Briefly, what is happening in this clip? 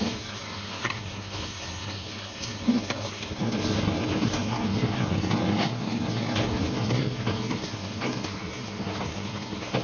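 Automatic network patch-cord assembly line running: a steady machine din with frequent clicks and knocks from its working stations.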